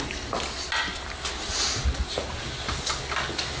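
Room noise: scattered light clicks and knocks, the sharpest about a second in, over a steady low hum.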